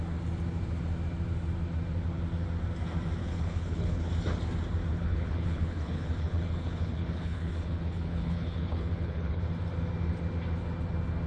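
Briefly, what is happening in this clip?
A steady low mechanical drone, holding one pitch throughout, with a few faint clicks over it.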